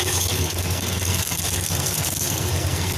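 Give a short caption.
Egg-filled baida roti parcel sizzling in oil on a frying pan as it slow-fries.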